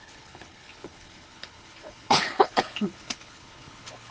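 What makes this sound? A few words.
cough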